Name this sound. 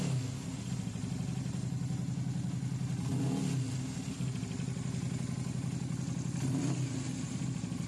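motorcycle engine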